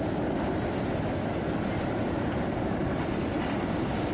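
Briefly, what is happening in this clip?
Double-stack intermodal freight cars of a CSX train rolling past steadily, their wheels clattering and rumbling on the rails.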